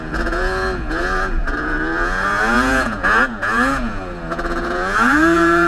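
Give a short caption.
Sport quad ATV engine revving up and down repeatedly as the throttle is opened and closed, with a few brief clatters.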